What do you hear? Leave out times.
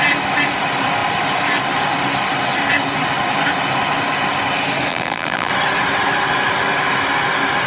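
Rotary tool (Dremel) with a fine bit cutting through a thin bridge in the DS1216 module's epoxy potting to sever the battery connection.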